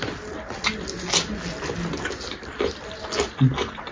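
Wet chewing and lip-smacking, with soft squelches of fingers mixing rice and curry, as a string of small irregular clicks and smacks.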